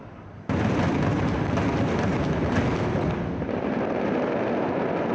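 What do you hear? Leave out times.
Aerial fireworks.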